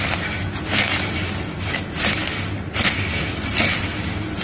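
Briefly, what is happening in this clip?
Chopsticks tossing dry, fried shredded sweet potato, carrot and glass noodles in a bowl.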